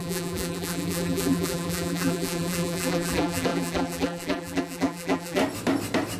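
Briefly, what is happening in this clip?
Say-Mak self-contained power hammer striking a handled punch set into a red-hot steel hammer head, punching the eye, in runs of rapid, evenly spaced blows with short pauses between them. The machine's motor hums steadily underneath.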